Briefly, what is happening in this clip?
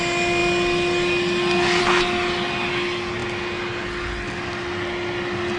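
DeWalt cordless shop vacuum running at a steady pitch as its hose sucks dirt off a cloth car seat.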